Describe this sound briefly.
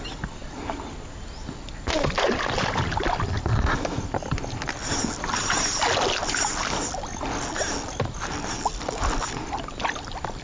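Brush rustling and water sloshing as someone moves through flooded, weedy scrub at a reservoir's edge.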